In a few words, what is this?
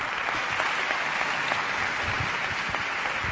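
applause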